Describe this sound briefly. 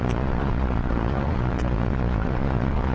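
Steady rumble of a car driving, road and engine noise, with faint scattered clicks.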